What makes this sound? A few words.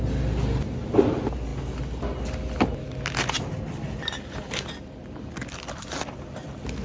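shopping cart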